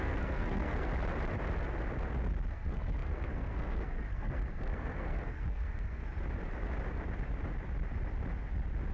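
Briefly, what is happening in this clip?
Strong wind buffeting an outdoor microphone on an offshore tower: a loud, continuous rumble with a hiss that thins out in the highs.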